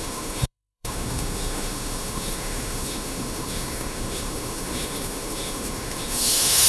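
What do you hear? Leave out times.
Dry fish frying in oil in a pan, a steady sizzle.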